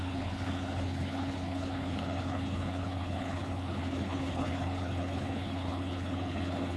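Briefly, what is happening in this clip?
John Deere 7530 tractor's diesel engine running steadily under load while pulling a mounted reversible plough through stubble, holding an even pitch.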